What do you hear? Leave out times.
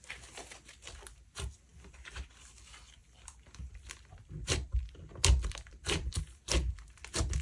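Slime being squished and stretched by hand, giving off sticky crackling and popping clicks.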